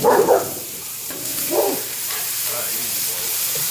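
Swordfish steaks sizzling in oil on a hot flat-top griddle, with a metal spatula working under them. A dog barks a few short times in the first two seconds.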